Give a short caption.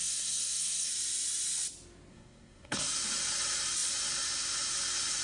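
Compressed air hissing from the TSV-150 pneumatic safety-valve lapping machine in two long blasts, each opening with a click.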